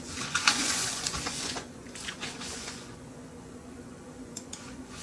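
Soft rustling and scraping handling noise at a desk for the first few seconds, then a few sharp light clicks near the end, over a faint steady hum.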